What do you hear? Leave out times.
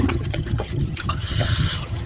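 Small fishing boat at sea.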